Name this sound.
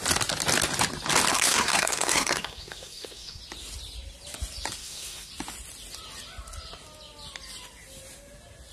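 plastic packaging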